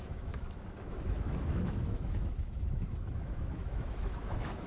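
Wind buffeting the microphone over choppy sea water washing around a small boat.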